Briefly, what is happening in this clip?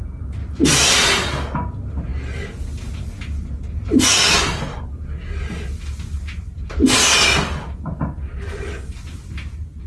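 A weightlifter breathing hard through a set of barbell back squats.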